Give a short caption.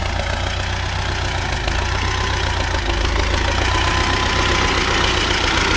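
Wheeled tractor engine running steadily under load while pulling a rear-mounted rotary finger weeder through potato rows.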